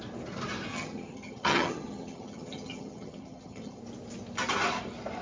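Bacon sizzling and crackling in a hot stoneware bar pan as it is lifted out of the oven. There are sharp knocks from the pan being handled at the start and just under one and a half seconds in.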